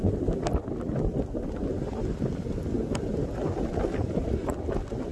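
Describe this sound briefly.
Blizzard wind buffeting the microphone: a steady, dense low rumble, with a few faint clicks.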